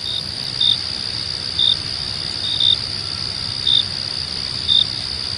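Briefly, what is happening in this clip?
Crickets in a field.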